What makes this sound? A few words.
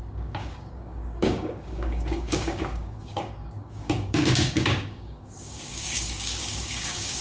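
water tap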